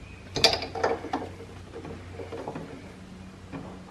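Socket ratchet clicking in short strokes as an oil drain fitting is snugged into the engine block, loudest about half a second in and trailing off, with one more click near the end.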